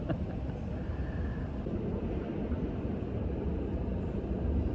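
Steady low rumbling background noise with a single short click about a third of a second in.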